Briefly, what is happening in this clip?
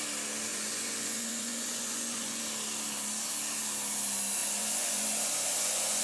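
Turbocharged diesel engine of a John Deere Pro Stock pulling tractor running hard under full load as it drags the weight sled.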